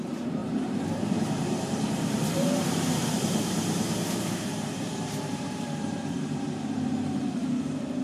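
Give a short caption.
Inside a moving Wright Eclipse Urban-bodied Volvo single-deck bus: the diesel engine and cooling fan run with steady road noise. The engine note rises and falls with speed a couple of times, and a few light rattles sound from the cabin.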